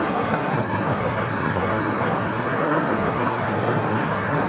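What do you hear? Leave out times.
Steady, even hiss with a low hum underneath: the room's constant background noise, with no other sound standing out.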